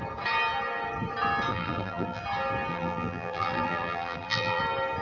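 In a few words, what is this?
church bell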